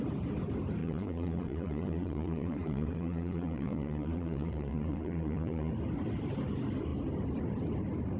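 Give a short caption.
Steady low rumble of a jet airliner's engines and rushing air, heard from inside the passenger cabin while the plane climbs out after takeoff.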